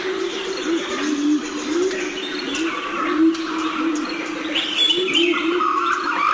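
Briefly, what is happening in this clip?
Several birds chirping and calling.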